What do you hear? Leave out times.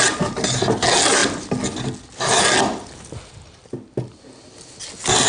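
Lie-Nielsen No. 40½ scrub plane with a curved iron, taking heavy rasping strokes along the edge of a wooden board to bring it down to a scribed line.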